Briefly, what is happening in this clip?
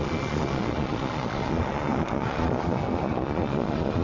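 Airbus A320 jet engines spooling up on the runway for takeoff.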